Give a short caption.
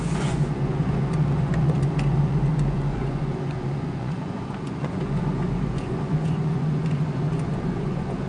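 Engine of a four-wheel-drive vehicle heard from inside the cab as it crawls along a rough dirt trail.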